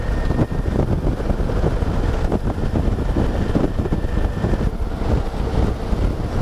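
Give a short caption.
Wind rushing over the microphone of a motorcycle cruising at highway speed, with the engine running steadily beneath it.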